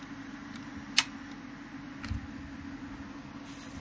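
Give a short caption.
A steady low hum.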